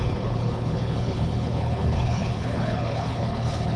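A steady low rumble, with a faint murmur of voices under it.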